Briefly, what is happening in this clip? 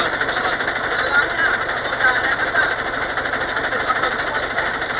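Mercedes-Benz dump truck's diesel engine idling steadily.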